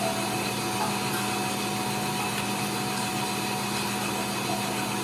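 Steady machine-like hum and hiss. Faint, brief squeaks from newborn ragdoll kittens come just after the start and again near the end.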